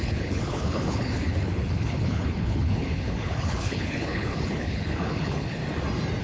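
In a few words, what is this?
freight train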